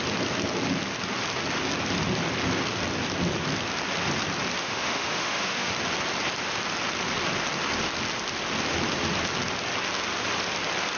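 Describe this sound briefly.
Heavy, steady thunderstorm rain.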